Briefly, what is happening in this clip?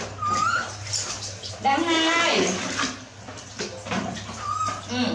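Mostly a person's voice talking steadily in a small tiled room, with a steady low hum underneath.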